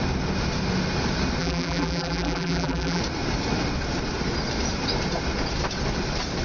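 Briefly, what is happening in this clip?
Cabin noise inside a Hyundai Universe coach driving in city traffic: a steady low rumble from the engine and road.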